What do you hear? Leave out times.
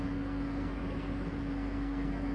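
Steady electrical and ventilation hum inside a standing LRT Jabodebek train car, with one low held tone over a constant rush of noise.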